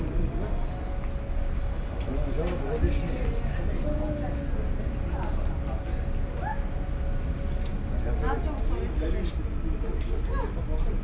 Brussels, Hospital Paul Brien - baby crying.
Schaerbeek, Belgium